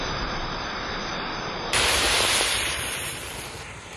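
Rushing roar of a mass of match heads flaring up together, dying down steadily toward a softer burning hiss, with a brief surge about one and a half seconds in.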